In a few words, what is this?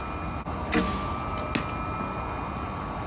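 bowling machine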